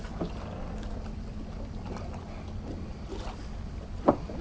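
Steady wind rumble on the microphone with a few faint knocks, and a brief louder sound near the end.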